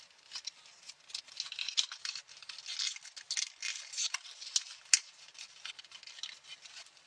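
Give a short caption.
Origami paper being folded and handled: faint rustling and crinkling.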